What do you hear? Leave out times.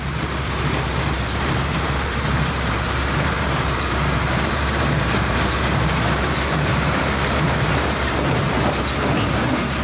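A John Deere 50's two-cylinder engine running with an even, fast beat as the tractor rakes hay.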